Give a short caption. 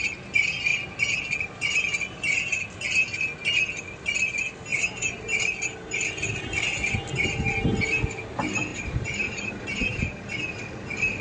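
Sugarcane juice crusher running.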